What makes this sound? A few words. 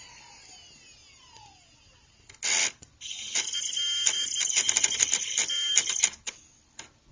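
CD-ROM drive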